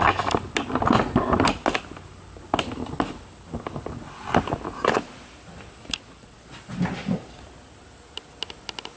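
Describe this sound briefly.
Handling noise as a dried gourd banjo body is set down and shifted on a soaked goat hide on a wooden workbench.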